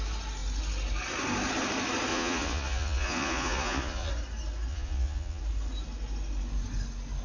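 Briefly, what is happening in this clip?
Road traffic heard from inside a moving vehicle: a steady low engine rumble.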